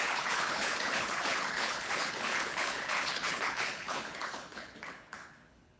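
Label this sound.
applause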